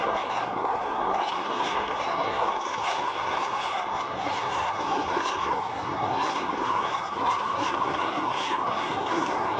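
Lockheed Martin F-35A's single Pratt & Whitney F135 turbofan engine, heard as loud, steady jet noise as the fighter climbs overhead.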